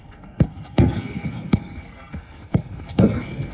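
A football being passed with the foot against rebound boards and coming back: a run of sharp knocks, about seven, some louder ones ringing on with an echo.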